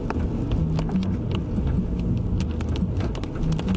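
Rain and road noise inside a Hyundai Venue driving on a wet road: a steady low rumble of tyres and engine, with raindrops tapping sharply and irregularly on the windshield and roof.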